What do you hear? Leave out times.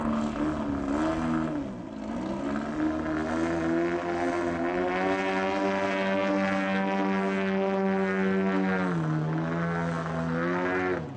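AJ Laser 123 radio-controlled aerobatic plane's engine and propeller in flight, the pitch repeatedly rising and falling with throttle changes through the maneuvers.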